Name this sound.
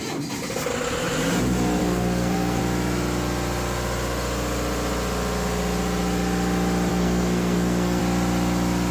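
generator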